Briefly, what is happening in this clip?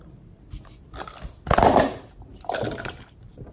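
Small plastic novelty containers being handled and opened by hand, with slime worked out of them: irregular clicks, scrapes and crackly, tearing sounds in bursts, with quiet gaps between.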